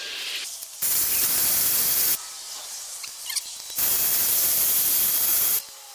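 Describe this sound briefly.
Cordless drill spinning a sanding drum inside a threaded hole in a cast-iron engine block, scouring out old thread-locker.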